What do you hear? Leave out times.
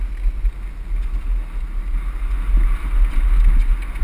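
Wind rumbling on a helmet-mounted camera's microphone as a mountain bike rolls down dirt singletrack, with the bike rattling and clicking over rocks and roots.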